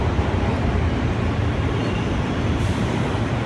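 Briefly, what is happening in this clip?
Inside an R143 subway car in motion: a steady low rumble of the car running along the track, with an even rushing noise over it.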